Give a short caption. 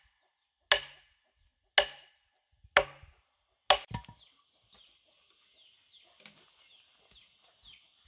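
Hatchet blows on wood.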